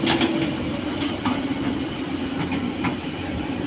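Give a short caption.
Diesel engines and hydraulics of tracked excavators running steadily.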